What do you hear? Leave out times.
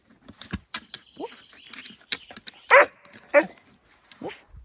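A black Labrador-type dog barking on command.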